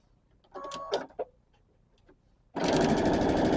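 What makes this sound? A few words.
sewing machine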